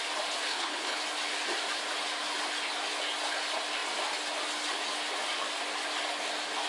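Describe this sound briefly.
Aquarium water and air bubbles running steadily, a constant rushing splash with a low steady hum beneath it.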